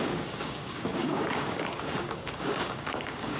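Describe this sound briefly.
Handling noise from a nylon range bag as gear is pushed into it: fabric rustling and scraping, with several light knocks of items against one another.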